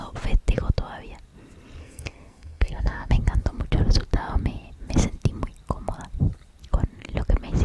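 A woman whispering in Spanish close to the microphone, in short broken phrases with small mouth clicks between them.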